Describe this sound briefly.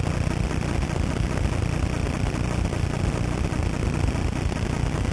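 Steady wind buffeting the camera microphone, a constant low rumble with hiss and no breaks.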